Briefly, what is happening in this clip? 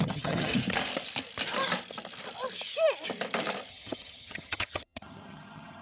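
A BMX bike crash on asphalt: the bike and rider hit the ground with a clatter and several sharp knocks, mixed with people's voices.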